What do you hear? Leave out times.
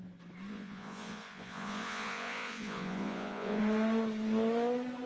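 Hatchback race car passing at speed in a hill-climb slalom. The engine revs hard.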